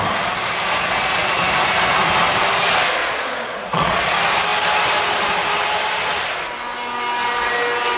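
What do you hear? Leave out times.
Electric hand planer cutting spruce framing timber in two long passes.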